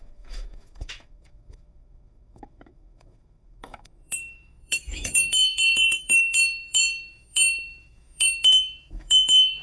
Sound effects > Objects / House appliances
Metal spoon hitting ceramic mug